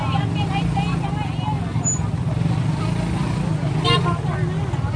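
Busy market ambience: background chatter over a steady low engine hum, with a short louder pitched call or horn about four seconds in.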